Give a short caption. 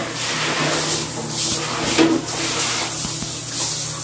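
Water spraying from a handheld shower head onto a puppy's wet coat and into a plastic tub: a steady hiss.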